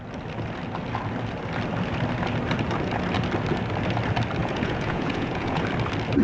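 Model railway freight wagons rolling past close by: a steady rattle of small metal wheels on the rails that grows louder, with one sharp clack about six seconds in.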